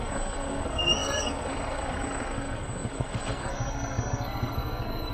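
Low, steady rumble of vehicles idling in a stalled traffic jam. A single short, high bird call sounds about a second in.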